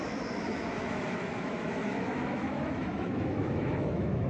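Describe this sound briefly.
A Dassault Rafale's twin M88 turbofans roar as the jet passes low overhead on its landing approach, with a sweeping, phasing whoosh.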